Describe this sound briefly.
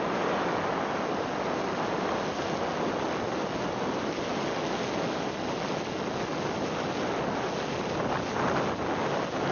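Multirotor drone's propellers running steadily in flight: a dense even whirring hiss with a thin, steady high whine above it.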